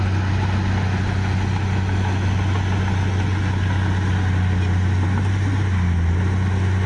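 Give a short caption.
Heavy-equipment diesel engine running steadily at a near-constant speed.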